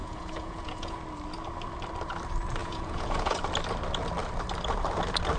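Footsteps crunching on a dry, leaf-littered dirt trail, a rapid irregular crackle of dead leaves underfoot, over a low rumble on the microphone. A steady low hum runs under it until a little past halfway.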